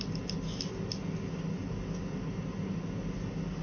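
A steady low hum, with a few faint light ticks in the first second or so as a packet of food colour powder is tipped and tapped over a bowl.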